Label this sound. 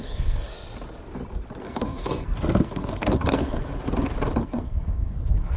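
boat waves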